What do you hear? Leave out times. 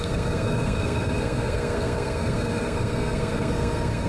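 Motorcycle cruising at a steady road speed, its engine note held level under a dense low rumble of wind and road noise.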